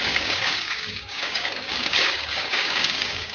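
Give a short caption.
Dry instant noodle cakes crackling and crunching as they are broken into pans at a gas stove. A plastic noodle packet crinkles along with it. The crackle is dense.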